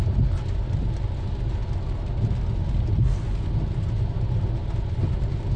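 Steady low rumble inside a car's cabin in the rain, with a few dull thumps, the loudest about half a second in and about midway.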